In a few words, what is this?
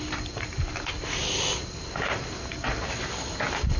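insects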